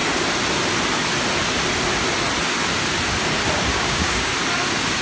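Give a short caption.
Water rushing in a steady, even torrent.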